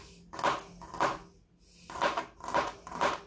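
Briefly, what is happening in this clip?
Kitchen knife chopping garlic on a cutting board.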